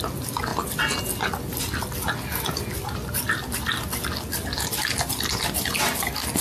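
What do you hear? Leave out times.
A Cardigan Welsh corgi chewing something crunchy: an irregular run of small crunches and clicks.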